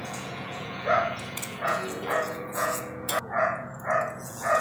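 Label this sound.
dog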